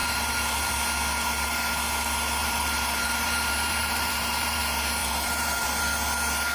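Electric heat gun blowing hot air onto heat-shrink tubing: a steady rush of air with a fixed fan whine. It is switched off near the end, and the whine falls away as the fan spins down.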